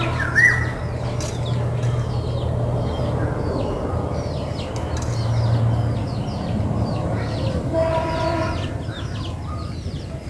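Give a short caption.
Birds chirping and calling over a steady low hum.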